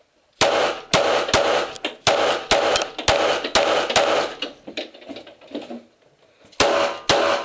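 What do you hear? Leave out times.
Open-division competition pistol with a red-dot sight fired rapidly in three strings.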